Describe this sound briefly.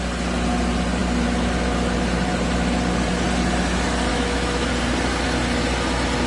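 Diesel generator set running steadily in its enclosure.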